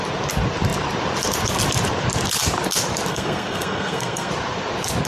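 Foil wrapper of a chocolate surprise egg crinkling and tearing as it is peeled off by hand: a scatter of small crackles, with two sharper ones near the middle.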